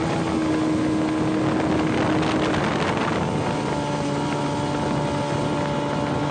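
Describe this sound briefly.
Mini jet boat's engine running steadily under way, its pitch shifting slightly a few times, with wind noise on the microphone.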